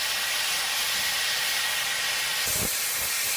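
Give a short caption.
NSWGR C36 class steam locomotive 3642 venting steam in a loud, steady hiss.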